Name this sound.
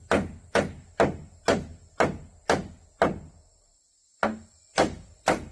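hammer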